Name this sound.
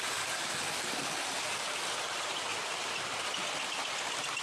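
model train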